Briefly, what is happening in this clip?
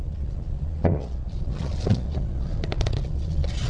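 Paper rustling and crackling as a glossy instruction booklet is handled and its pages are turned, with a few sharper handling clicks and a low steady rumble underneath.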